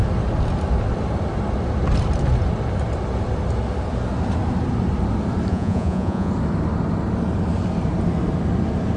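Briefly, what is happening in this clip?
Steady low rumble of engine and road noise inside a moving car's cabin.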